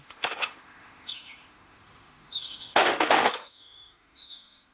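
An old child's bicycle being handled: faint, short, high squeaks and a brief rattling clatter about three seconds in. The squeaks are the sign of a dry bike that needs oiling.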